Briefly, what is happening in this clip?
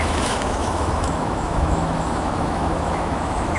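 Woodland ambience: faint, high, short bird chirps and a few quick runs of ticking calls over a low rumble on the microphone.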